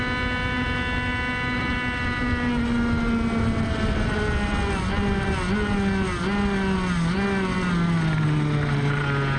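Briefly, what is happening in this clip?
Kreidler Van Veen 50cc racing motorcycle's two-stroke single-cylinder engine running at high revs.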